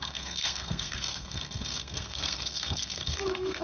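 Foil wrapper of a jumbo pack of Prestige football cards crinkling and crackling as it is handled and torn open, with one sharper crackle about half a second in.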